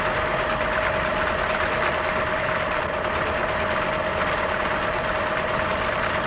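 Electric sewing machine running steadily at speed while stitching decorative zigzag stitches. A steady motor whine sits under a fast, even clatter of the needle.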